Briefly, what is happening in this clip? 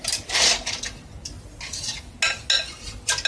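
Metal kitchen tongs clicking and clinking against a glass bowl as pieces of fish are picked out: sharp, briefly ringing clicks in small clusters.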